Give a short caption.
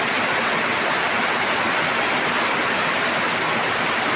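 Steady rain pouring down, a continuous even hiss.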